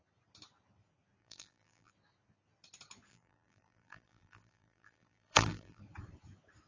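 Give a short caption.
Computer mouse clicks and keyboard keystrokes, singly and in small clusters.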